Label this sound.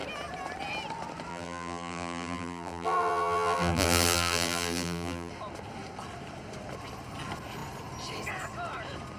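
car crash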